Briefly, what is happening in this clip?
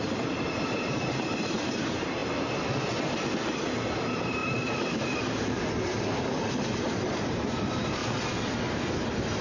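Intermodal freight train rolling steadily past close by: trailer flatcars and double-stack container cars in a continuous roar, with the wheels clicking on the rails and brief high wheel squeals now and then.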